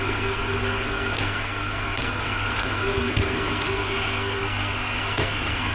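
Curved embroidery scissors snipping away excess fabric close to the stitching, about half a dozen short sharp snips spaced out unevenly. A faint steady whirr runs underneath, from a desktop computer's cooling fan working hard in the heat.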